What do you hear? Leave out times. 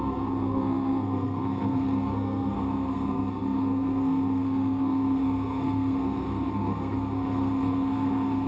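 A jet boat's 351 V8 inboard and jet pump running steadily at cruising speed, a constant engine drone with no change in pitch.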